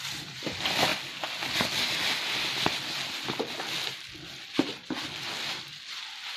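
Black plastic bubble wrap crinkling and rustling as it is handled and pulled at, with scattered sharp crackles and snaps, the loudest about four and a half seconds in.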